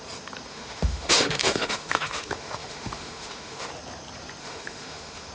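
A long-haired pet dog climbing up and nuzzling a sleeping person's face: a low thump about a second in, then about a second of loud rustling close to the microphone, followed by scattered faint clicks.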